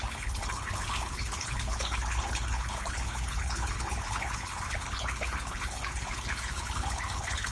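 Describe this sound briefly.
Water running and splashing steadily into a shallow eel-rearing tank, with a steady low rumble underneath.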